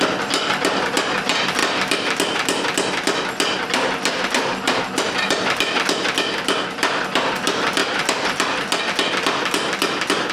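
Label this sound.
power hammer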